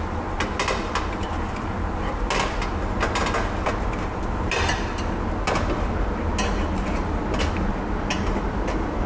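Chopsticks clicking and scraping against a stainless steel tray and wire rack as pieces of roasting pork belly are turned over halfway through cooking: a dozen or so irregular light clinks, the loudest about four and a half seconds in.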